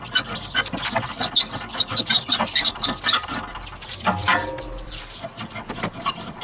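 A long aluminium spirit level being shifted and set down on a steel plancha plate: scattered light clicks and knocks, with short high squeaks among them.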